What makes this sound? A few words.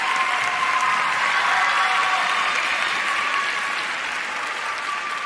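crowd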